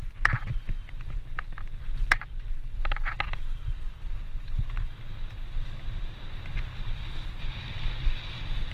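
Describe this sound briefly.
Wind buffeting the camera microphone on a fast off-road bike ride down a forest trail. Frequent clattering knocks and rattles come from the bike over roots and stones, with several dense spells of rapid clicking.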